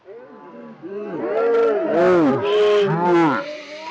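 Several people hooting and cheering in long wordless calls that rise and fall in pitch, overlapping and building from about a second in.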